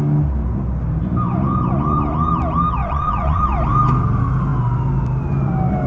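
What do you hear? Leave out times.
Off-road race vehicles' engines running as they roll past at parade pace.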